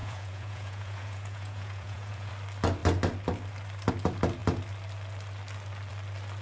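Wooden spatula stirring macaroni in a non-stick pan, knocking against the pan several times in a quick cluster about halfway through, over a faint sizzle and a steady low hum.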